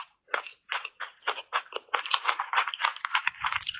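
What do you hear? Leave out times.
Ice cubes thickly coated in matcha powder being bitten and chewed: a rapid, irregular run of crunches with brief pauses.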